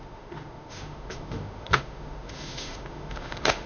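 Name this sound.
power drill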